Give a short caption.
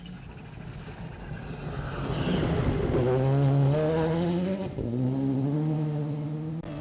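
Rally car engines at full throttle on a dirt stage, the note climbing and dropping back in steps with each gear change.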